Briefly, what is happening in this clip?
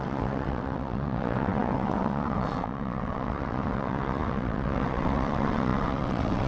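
Lorries and cars driving past, with steady tyre and engine noise.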